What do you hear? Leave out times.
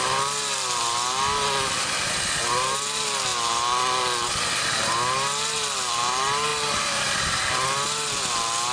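Petrol brush cutter engine running at working speed as its blade cuts through standing rice stalks, its pitch dipping and rising again and again with each swing.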